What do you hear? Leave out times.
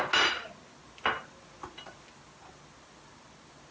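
Small kitchen sieve knocked against a bowl.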